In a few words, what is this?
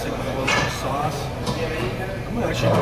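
voices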